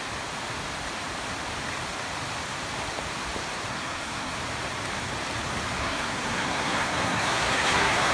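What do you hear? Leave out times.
Rockfall.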